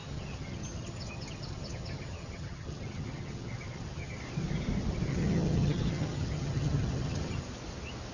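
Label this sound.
outdoor ambience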